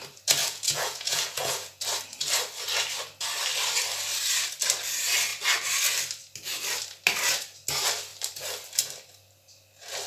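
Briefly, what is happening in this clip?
Wooden spoon scraping and stirring lumpy sugar crystals around a non-stick frying pan as the sugar begins to melt. Rough strokes in quick succession.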